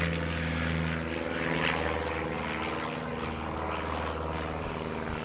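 An engine running steadily at an unchanging pitch, a low droning hum.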